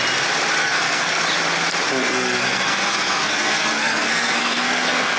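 Steady road traffic noise with a faint low engine hum.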